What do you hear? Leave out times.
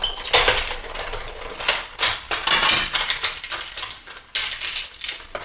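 Sizzix die-cutting machine and its plastic cutting plates being worked by hand: irregular clattering and clicking of the plates and platform, mixed with paper rustling.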